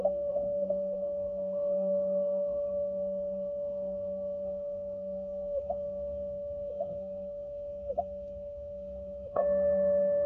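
Metal singing bowl ringing, held up to the mouth so its tone wobbles in pitch about three times a second. The ringing fades and the wobbles thin out, then the bowl is struck again about nine and a half seconds in and rings out loudly with the warble returning.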